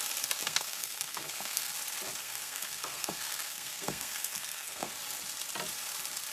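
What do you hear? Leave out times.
Cubed eggplant and garlic sizzling in olive oil in a frying pan, stirred with two spatulas that knock against the pan now and then.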